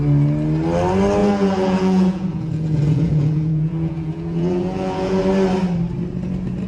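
Turbocharged Honda Civic's engine heard from inside the cabin while accelerating. Its note rises and falls twice as the revs climb and drop.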